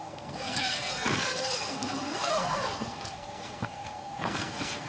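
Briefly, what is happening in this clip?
Nylon tent and sleeping-bag fabric rustling and crinkling as someone moves and crawls about inside a tent, with a few sharp clicks, over a steady low drone.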